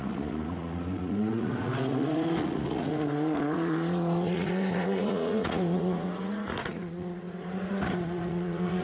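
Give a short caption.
Rally car engines revving hard and climbing through the gears, the pitch rising in steps between shifts.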